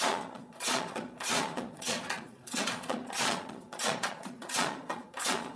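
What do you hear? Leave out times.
Ratcheting socket wrench turning a bolt on a furnace blower motor mount.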